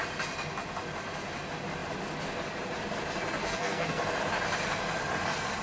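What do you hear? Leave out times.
Empty coal hopper cars of a freight train rolling steadily past through a grade crossing, heard from inside a stopped car.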